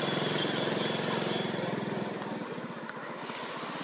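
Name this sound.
engine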